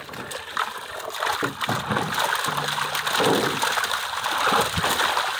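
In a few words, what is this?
water splashing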